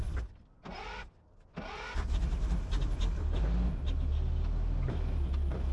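1982 Hyster H150F forklift's engine running, with the hydraulics working the tilt cylinder back in. Its level dips about half a second in and comes back up about two seconds in.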